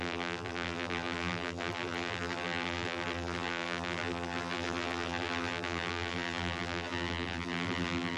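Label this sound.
noise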